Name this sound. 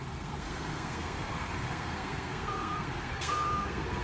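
bulldozer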